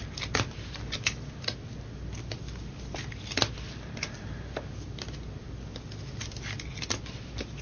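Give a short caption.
Baseball trading cards and their pack wrappers being handled: faint, irregular sharp clicks and snaps throughout, with some crinkling and tearing of wrappers.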